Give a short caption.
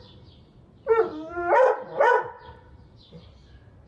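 Dog giving a series of about five short, loud, bark-like 'talking' calls whose pitch bends up and down.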